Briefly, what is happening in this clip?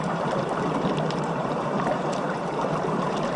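Steady underwater water noise picked up through a diving camera's housing: an even rushing and gurgling hiss.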